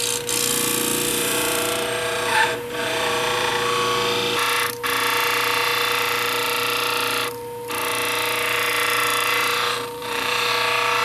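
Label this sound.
model trimmer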